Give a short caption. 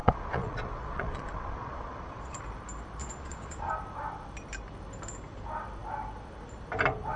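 Scattered light metallic clinks and rattles of a chain and shackle being handled on a sickle-bar mower's lifting linkage.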